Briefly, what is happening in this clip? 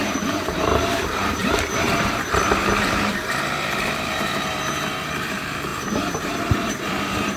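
Jisiwei robot vacuum running across a wooden floor while it seeks its docking station: a steady, fairly quiet motor hum with a thin high whine and a few light knocks.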